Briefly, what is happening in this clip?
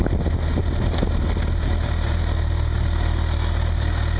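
Motorcycle engine idling steadily after the bike rolls to a stop.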